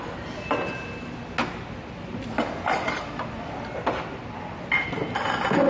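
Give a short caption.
Stainless steel pots, bowls and small side dishes clinking and clattering as they are set down and moved on a table, about ten separate sharp clinks spread irregularly.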